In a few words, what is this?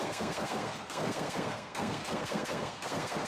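rifle gunfire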